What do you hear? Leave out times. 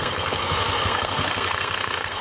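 Honda Vario scooter engine running with its CVT open and the clutch bell spinning while a sandpaper-covered wooden block is pressed against it, giving a steady engine note with a continuous grinding rub. The thick aftermarket clutch shoes are being lapped to sit flat in the bell to cure juddering on take-off.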